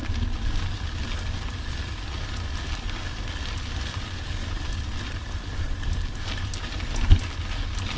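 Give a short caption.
Mountain bike rolling along a dirt track: tyres crackling over grit and small stones, with wind rumbling on the camera's microphone.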